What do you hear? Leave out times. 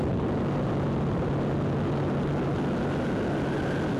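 Pitts Special aerobatic biplane's engine and propeller running steadily, a continuous drone mixed with wind rush on an onboard camera.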